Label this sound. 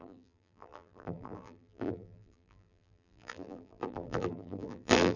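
cordless driver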